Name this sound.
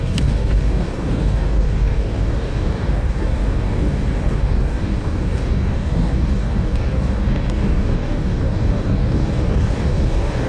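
freight train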